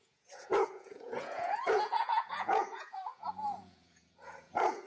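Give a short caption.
Labrador retriever giving alarm barks.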